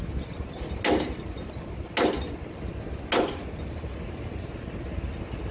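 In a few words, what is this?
knocking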